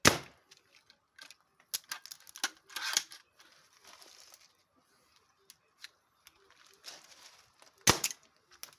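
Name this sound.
crossbow pistol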